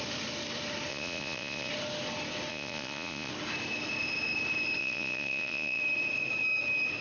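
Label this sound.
freight train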